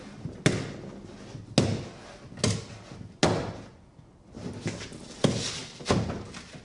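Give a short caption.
Utility knife being drawn repeatedly along a metal straightedge to score foam tile backer board.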